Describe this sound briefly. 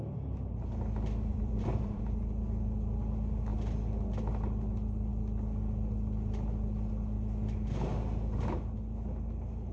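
Alexander Dennis Enviro500 MMC double-decker bus under way, heard from inside the upper deck: engine and driveline running with a steady hum, amid body rattles and knocks.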